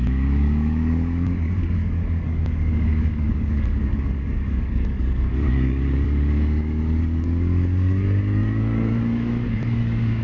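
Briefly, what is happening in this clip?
Motorcycle engine heard from the bike while riding.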